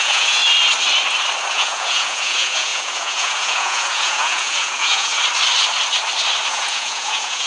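Massed calls of a huge number of flying foxes (fruit bats) flying out overhead: a dense, unbroken chatter of countless short, high calls, with a steady high hiss beneath.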